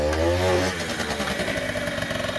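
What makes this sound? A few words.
scooter engine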